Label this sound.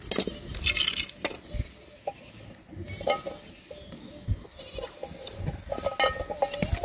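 tin can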